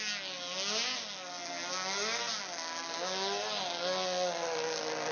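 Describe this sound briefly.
Racing motorboat engine running at high revs. Its pitch holds steady.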